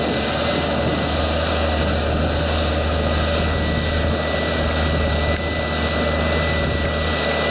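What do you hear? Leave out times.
Fendt 936 Vario tractor's six-cylinder diesel engine running steadily under load while pulling a nine-furrow plough through soil.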